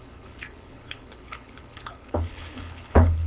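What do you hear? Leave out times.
Close-miked mouth sounds of a person chewing a spoonful of browned cheese scraped from the bottom of a budae-jjigae pan.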